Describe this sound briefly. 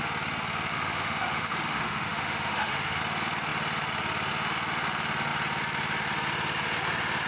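Merry Tiller's small gasoline engine running steadily while its tines work through garden soil.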